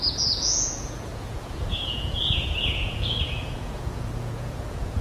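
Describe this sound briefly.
Eastern wood-pewee singing two drawn-out slurred notes, the first high and rising.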